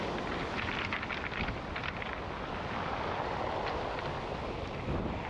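Wind buffeting the microphone with a heavy low rumble, over waves breaking and washing up a pebble beach.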